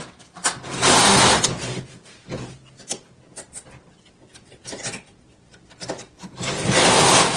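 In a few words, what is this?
knitting machine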